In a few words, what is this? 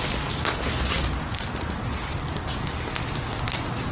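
rake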